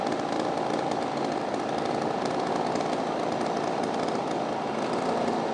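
Pallet mill machinery running steadily: an even mechanical noise with a constant hum.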